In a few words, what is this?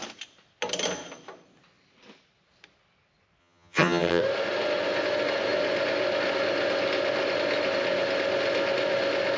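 lathe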